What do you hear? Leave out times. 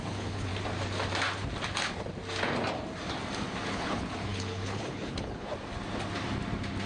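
Caterpillar excavator's diesel engine running steadily under load while its demolition grapple crushes and tears through wood and rusted steel, pulling a fuel tank from the boat's hold. Repeated sharp crunches and clanks sound over the engine hum.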